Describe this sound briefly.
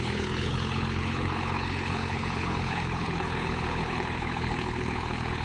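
Swaraj 843 XM tractor's three-cylinder diesel engine running at low speed.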